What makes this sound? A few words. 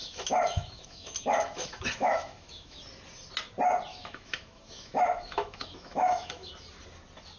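dog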